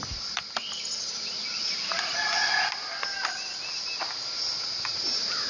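A rooster crows once for about a second, roughly two and a half seconds in, over a steady high-pitched drone of insects, with a few sharp clicks scattered through.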